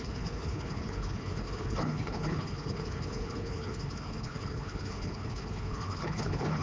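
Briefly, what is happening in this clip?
Ford F450's Power Stroke V8 turbo diesel idling steadily while the dump bed is lowered.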